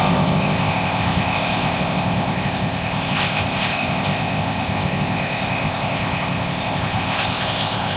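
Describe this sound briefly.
A chainsaw running in bursts.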